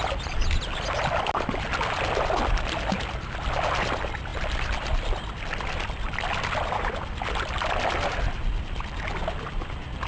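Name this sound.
water splash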